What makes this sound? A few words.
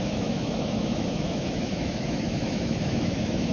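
rushing water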